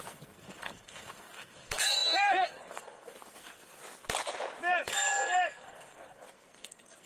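Three shots from a Glock 23C .40 S&W pistol, one about one and a half seconds in and two more a little under a second apart about three and a half to four and a half seconds in. Each is followed a moment later by the bright, ringing clang of a steel target being hit.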